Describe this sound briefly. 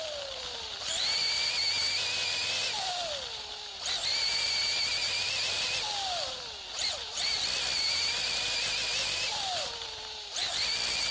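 Race car engine running hard on a small dirt oval: it holds high revs down each straight.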